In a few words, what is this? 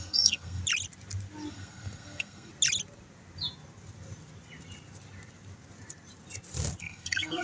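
budgerigar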